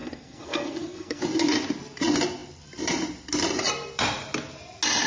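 Aluminium pressure cooker lid, its rubber gasket removed, being turned and worked free of the pot: a series of metal-on-metal scrapes and clanks, the loudest near the end as the lid comes off.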